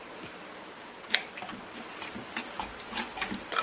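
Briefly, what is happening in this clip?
Wooden spatula starting to stir thick gravy in a clay pot: two single sharp clicks.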